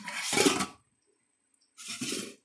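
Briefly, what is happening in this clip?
A macaque splashing water in a stainless steel bowl in a metal kitchen sink, in short irregular spells.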